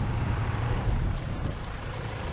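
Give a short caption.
Farm tractor engine running close by.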